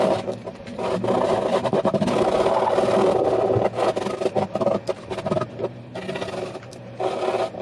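The end of a paintbrush handle scraping and rubbing over the painted plastic of a Nerf blaster magazine, breaking the paint surface and lifting latex masking and paint flakes. The rubbing comes in several stretches of a second or more, with a faint squeak in it and small clicks between.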